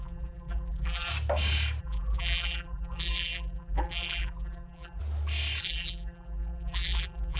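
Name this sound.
bird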